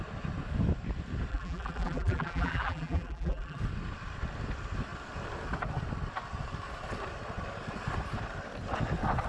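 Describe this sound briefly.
Wind buffeting the camera microphone over the rumble and rattle of mountain bike tyres rolling fast down a dirt trail, the noise surging unevenly with the bumps.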